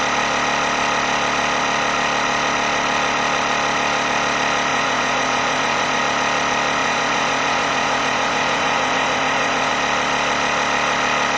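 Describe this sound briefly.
Motomaster Eliminator 1400 booster pack's built-in air compressor running steadily, pumping air into a car tyre already at about 37 psi.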